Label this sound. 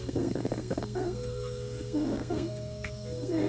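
puppy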